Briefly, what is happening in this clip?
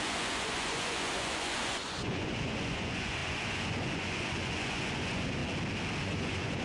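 Tortum Waterfall's water falling into its pool: a loud, steady rush of noise.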